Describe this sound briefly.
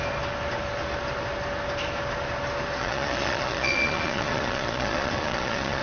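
Metal lathe running during passes cutting a 3/4-inch NPT taper thread: a steady whine over a low hum.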